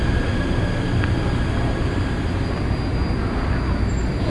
Guandu Station, Taipei City - In the Station
In the station platform, Children crying, Sound broadcasting, The distant sound of firecrackers, Train stops
Binaural recordings, Sony PCM D50 + Soundman OKM II
Taipei City, Taiwan, 22 April